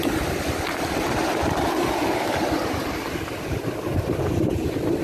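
Wind buffeting the microphone over the wash of surf on the shore, with a few faint crunches of footsteps on a beach strewn with seashells.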